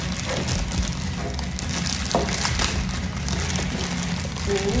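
Thin plastic toy wrappers crinkling and tearing as they are pulled open by hand, with a short rising pitched sound near the end.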